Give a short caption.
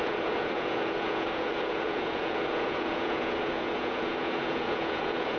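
Steady running hum of machinery at the CNC router, an even whir with one constant low tone that neither rises nor falls.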